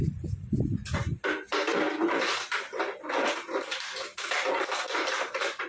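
Plastic bottle crinkling and crackling in a puppy's mouth as it runs about with it, in dense, irregular crackles that set in about a second in.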